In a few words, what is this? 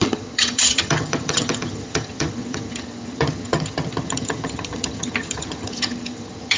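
ratchet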